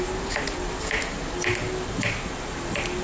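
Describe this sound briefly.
Kitchen knife dicing a cucumber on a wooden cutting board.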